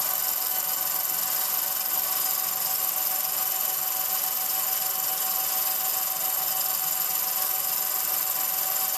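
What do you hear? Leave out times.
Running 8mm film projector: a steady mechanical whirr with a constant high whine over hiss, unchanging throughout, the only sound on an otherwise silent home movie.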